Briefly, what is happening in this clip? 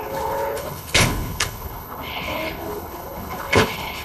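Brown hens clucking on and off with short, repeated calls.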